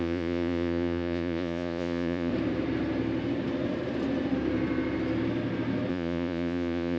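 Tractor engine running steadily under load, a constant hum.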